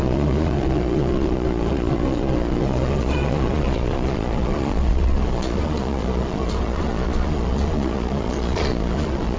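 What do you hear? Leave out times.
Interior of a New Flyer D40LF city bus: a steady low rumble from the engine and running gear, with a few sharp knocks and rattles from the body and fittings.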